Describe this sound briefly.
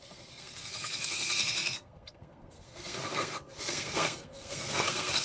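Turning tool cutting into a large wooden blank spinning on a lathe: a rough rasping scrape that comes in passes, broken by short gaps as the tool comes off the wood, with a steady faint tone underneath.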